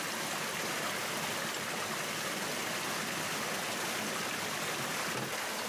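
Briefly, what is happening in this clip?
Steady sound of water running over the rocks of a small stream.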